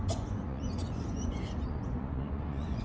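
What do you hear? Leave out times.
Birds chirping, with many short high calls scattered over a steady low outdoor rumble.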